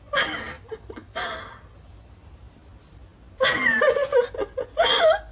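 A person laughing and giggling: two breathy bursts near the start, then a run of short giggles about two-thirds of the way in.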